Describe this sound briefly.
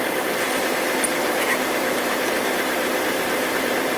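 Steady rushing of a coal fire heating a crucible of melting aluminium, with a faint hum underneath.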